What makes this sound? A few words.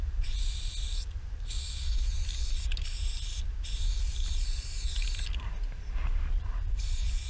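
spray can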